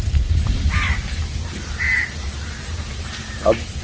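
A crow cawing twice, about a second apart, over a steady low rumble.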